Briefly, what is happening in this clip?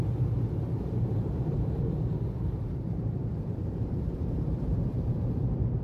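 Automatic tunnel car wash heard from inside the car: a steady rush of water spray and spinning cloth brushes against the body and glass, over a low machinery rumble.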